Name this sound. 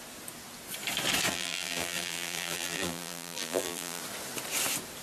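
filing cabinet drawer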